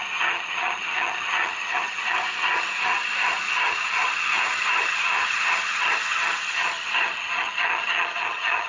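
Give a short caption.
Sound-fitted model steam locomotive: a steady hiss of steam at standstill.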